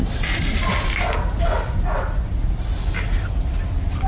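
A dog breathing noisily in a couple of short breathy bursts, with a few brief faint squeaks.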